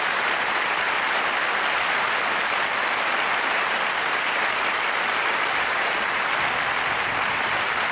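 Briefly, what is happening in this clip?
Concert audience applauding: a dense, even clapping from many hands with no break.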